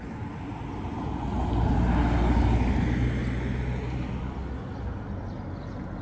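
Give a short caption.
Two vehicles passing by on the road one after the other. The first.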